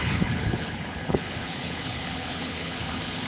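R68A subway train standing at an elevated platform, a steady low rumbling hum from the train.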